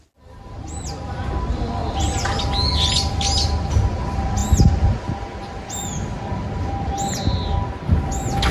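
A small bird calling outdoors with short, high, arched chirps, about one a second, over a steady low background rumble and a faint steady hum.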